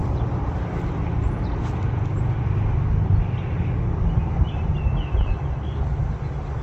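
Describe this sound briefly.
Steady wind rumble on the microphone by open water, with a few faint bird chirps and occasional small clicks from handling a spinning rod and reel.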